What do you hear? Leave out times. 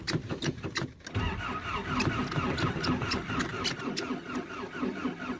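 Nissan 720 pickup's engine cranked by its starter in several long runs with short breaks, not catching: a failed cold start. Heard from inside the cab.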